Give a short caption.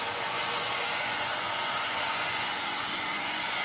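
Flux recovery suction on a submerged-arc welding carriage running steadily: a constant blower rush as it vacuums the loose welding flux powder back up for reuse.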